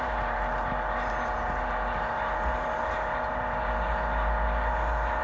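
Factory-fitted sound decoder in a Piko H0 model of the class 240 electric locomotive, switched on with F1 and playing the locomotive's simulated running sound through its small speaker: a steady electrical hum of several held tones at an even level.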